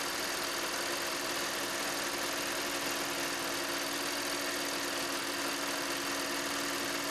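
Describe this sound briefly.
Audi 3.2 FSI V6 engine (AUK) idling steadily just after start-up, with 295,000 km on its original timing chains.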